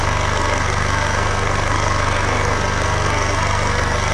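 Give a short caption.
Farm tractor engine idling steadily, heard from the operator's seat.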